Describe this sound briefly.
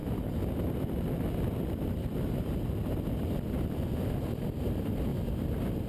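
Wind rushing and buffeting over the microphone at highway speed, with a Kawasaki Ninja ZX-6R's inline-four engine running at a steady cruise underneath. The sound is a dense, even low rush with no changes.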